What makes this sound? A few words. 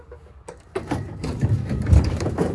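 road signs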